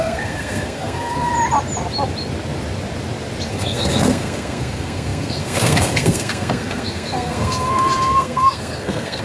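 Chickens in a yard calling. A drawn-out call near the start rises in pitch, and another steady call comes near the end, with short high chirps in between. Two loud flurries of wing flapping come around the middle.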